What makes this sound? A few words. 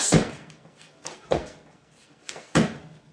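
breathing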